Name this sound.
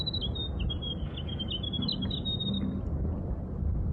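bird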